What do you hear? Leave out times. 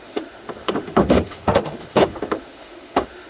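Welding torch laying a series of short tack welds on thin car-body sheet steel, joining a replacement rear inner wheel arch panel.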